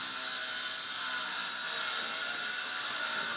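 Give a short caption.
A loud, steady grating scrape that starts suddenly: the steel spiral slide section in its wooden frame being dragged across the flatbed trailer's deck.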